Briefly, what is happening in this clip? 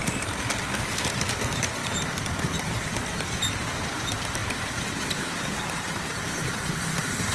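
Model railway trains running on the track: a steady whirr of small motors and wheels, with wheels clicking over rail joints.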